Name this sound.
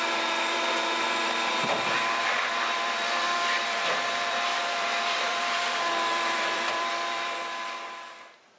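vacuum cleaner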